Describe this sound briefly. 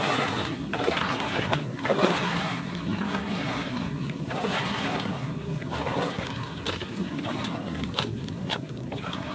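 Shallow water splashing and sloshing in irregular surges as a person in waders wades through it, pushing an inflatable kayak.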